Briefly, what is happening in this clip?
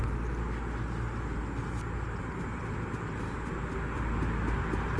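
Steady ambient noise while dirt is worked by hand.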